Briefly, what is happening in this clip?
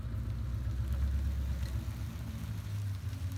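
High-powered V8 car engines at full-throttle acceleration, the engine pitch falling and climbing with gear changes.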